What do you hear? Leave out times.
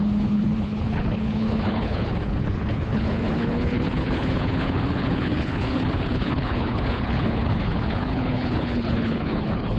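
Kawasaki Z1000's inline-four engine breathing through a full Arrow exhaust system, running hard through the gears on the road.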